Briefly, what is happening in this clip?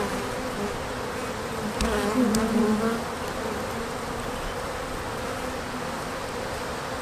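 Russian honey bees buzzing close by, a steady drone whose pitch swells and wavers as bees pass near. They are pouring out of a just-opened nuc box, stirred up and defensive. A few sharp clicks sound over it.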